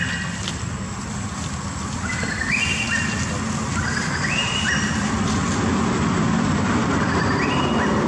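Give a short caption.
A motor vehicle drives past.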